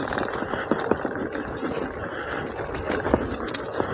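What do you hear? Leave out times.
Merida Silex 400 gravel bike rolling along a leaf-strewn forest dirt track: steady tyre noise broken by many small, irregular clicks and rattles as the bike jolts over the bumpy ground.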